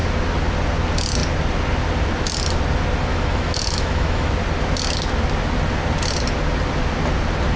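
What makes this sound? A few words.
ratchet wrench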